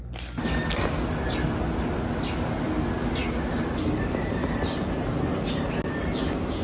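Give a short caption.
A few knocks of something handled on a table.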